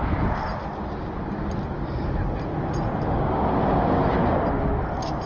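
Steady motorway traffic noise, swelling as a lorry passes close by about four seconds in.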